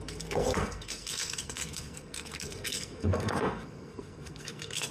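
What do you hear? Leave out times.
Small metal parts and hand tools clinking and clattering on a wooden desk as a belt-tensioner bracket, bushings, washers and a thin sheet-metal strip are handled.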